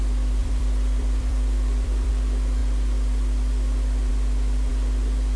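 Steady low electrical mains hum with a faint hiss.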